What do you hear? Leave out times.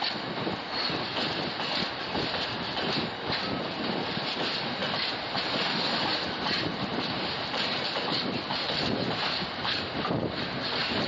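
Covered bogie hopper wagons of a freight train rolling past steadily, wheels clattering over the rail joints. Brief faint high wheel squeals come a couple of times.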